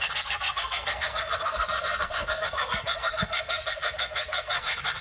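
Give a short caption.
Scattered bird chirps and a few short rising calls over a low rumble.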